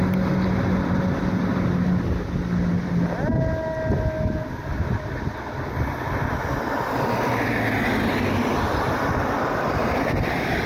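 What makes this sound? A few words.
fire engine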